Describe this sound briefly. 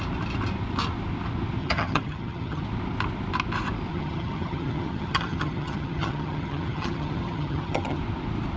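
Irregular metallic clicks and clinks from a socket wrench turning out the bolts of an automatic transmission's flexplate, over a steady low hum.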